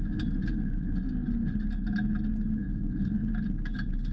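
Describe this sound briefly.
Heard from inside the cabin, a BMW E46 Compact rally car's engine is under hard load, its pitch climbing and dropping again and again with the gear changes. Many sharp ticks run through it, typical of gravel flung against the car's underside.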